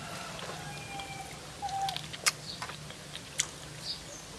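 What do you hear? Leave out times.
Chickens clucking in short broken calls.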